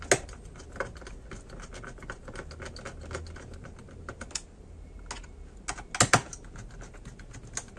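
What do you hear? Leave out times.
A small screwdriver turning the screws that fasten a Dell Inspiron N5110's copper heat-pipe cooler back onto its motherboard. It makes rapid, light clicking and scraping, with a few sharper clicks scattered through.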